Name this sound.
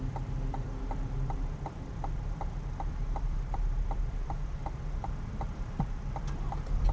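turn signal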